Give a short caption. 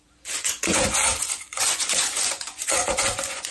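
Pizza-cutter wheel rolling through a crisp baked zucchini-and-potato flatbread and the baking paper beneath it: a series of crunching, crackling strokes, about five cuts, with short pauses between them.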